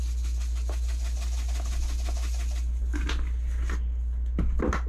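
Garlic salt shaken from a plastic shaker into a bowl of flour: a fine rattling hiss of salt grains pouring through the shaker holes, stopping about four seconds in. A couple of light knocks follow near the end.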